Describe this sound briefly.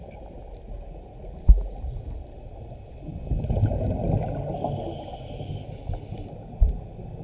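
Scuba regulator breathing underwater.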